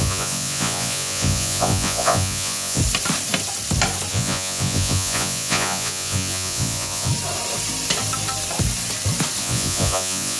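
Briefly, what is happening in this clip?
Shrimp, chilies and onion sizzling in a hot nonstick wok while a wooden spatula stirs them, with frequent clicks and scrapes of the spatula against the pan.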